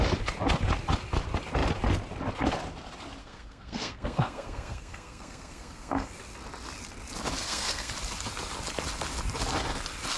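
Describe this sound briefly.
Mountain bike rolling along a dirt trail thick with dry fallen leaves: tyres crunching and crackling through the leaves, with the bike rattling and knocking over bumps.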